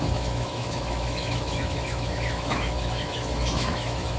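A steady rushing background noise with a low hum underneath. Over it come faint, short scratches of a grooming brush drawn through a rabbit's long fur, several times.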